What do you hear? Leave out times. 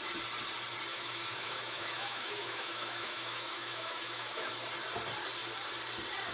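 Kitchen tap running steadily into the sink while dishes are washed by hand, with a few light knocks of dishes against the sink.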